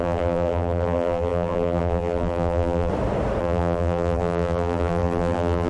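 Cross-country skis sliding over a snow track while the skier is towed along by dogs, a steady rushing, rasping noise at an even level.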